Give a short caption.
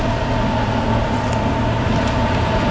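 Tractor engine running steadily under load, a continuous low drone.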